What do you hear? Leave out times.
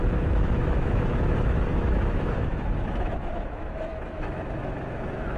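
Racing kart engine running hard around the track, its pitch rising and falling as it accelerates and lifts off for corners.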